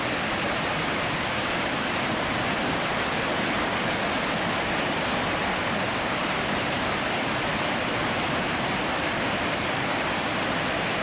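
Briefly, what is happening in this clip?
River in flood rushing through a rocky gorge: a steady, loud wash of whitewater rapids and falls.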